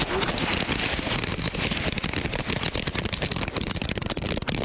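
Loud rushing rumble of a ride sliding fast down a snow slope, with dense rapid scraping and crackling of snow under it and wind buffeting a head-mounted action camera's microphone.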